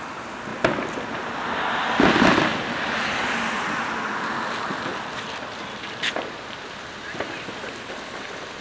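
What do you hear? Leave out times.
Neighbourhood fireworks.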